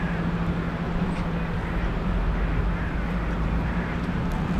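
Steady distant city traffic rumble with a constant low hum.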